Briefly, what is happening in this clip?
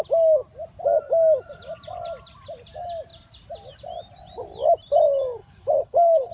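Spotted dove cooing in repeated runs of short, downward-bending coos.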